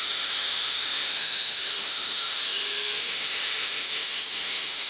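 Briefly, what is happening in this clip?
Angle grinder cutting into concrete blockwork to cut out damaged bottom blocks, running loud and without a break. Its high whine dips and recovers again and again as the disc bites into the block and eases off.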